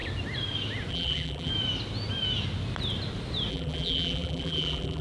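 A single sharp click about three seconds in as a putter strikes a golf ball on a putt, over small birds chirping again and again.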